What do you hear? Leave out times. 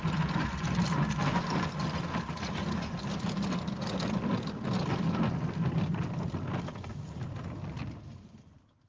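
A platelayer's trolley (a small rail trolley used by track workers) running along the rails and approaching.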